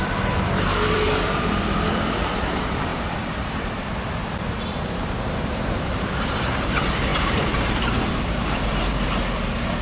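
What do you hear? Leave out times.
Steady city street traffic noise: motor vehicle engines running and passing close by.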